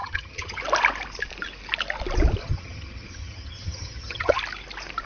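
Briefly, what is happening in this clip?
Shallow stream water splashing and sloshing in irregular bursts as a hand stirs and reaches through it.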